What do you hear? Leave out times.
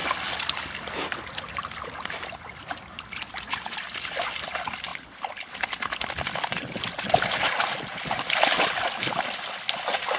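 Dogs splashing and wading through shallow pond water, with trickling and sloshing.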